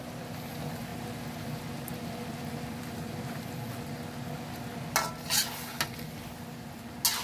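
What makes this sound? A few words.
spatula and pan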